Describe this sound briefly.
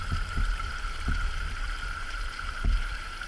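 Kayak on calm water.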